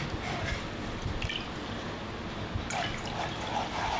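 Gloved fingers rubbing and squishing wet chili powder against a fine-mesh strainer set in a steel bowl of water, with soft splashing and dripping as the powder is worked into the water to dye it red. About two and a half seconds in, the rubbing turns into quicker, regular strokes.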